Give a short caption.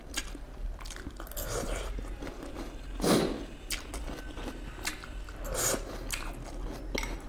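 Close-miked eating of soupy Maggi instant noodles.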